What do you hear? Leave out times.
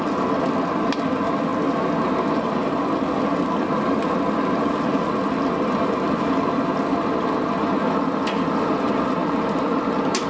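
Red-hot 52100 steel knife blade held in tongs in a quench tank, the liquid boiling and bubbling steadily around it as the blade is hardened.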